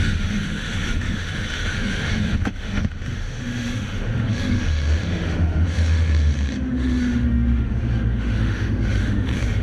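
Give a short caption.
Joyner 1100 Sand Viper dune buggy's engine running under load, heard from on board, with the revs rising and falling as it drives over the sand.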